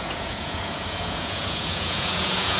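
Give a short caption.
A box truck driving past close by.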